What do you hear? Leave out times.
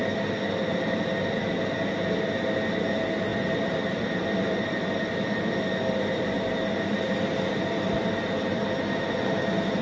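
Electric meat band saw running steadily, its motor and blade giving a constant hum with a steady whine over it as it cuts through pork.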